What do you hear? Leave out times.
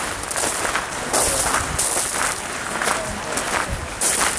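Footsteps crunching on gravel at a walking pace, irregular steps from people walking.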